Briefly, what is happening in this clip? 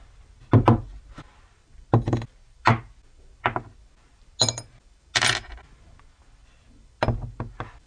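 Freshly painted metal hand-drill parts being set down one at a time on a workbench.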